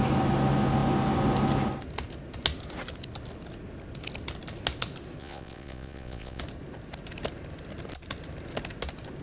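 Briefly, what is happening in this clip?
A steady low hum with a few held tones.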